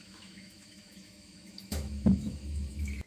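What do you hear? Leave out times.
Kitchen tap running steadily into a stainless steel sink.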